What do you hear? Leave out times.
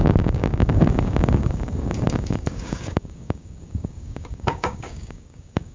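Cardboard box being opened by hand.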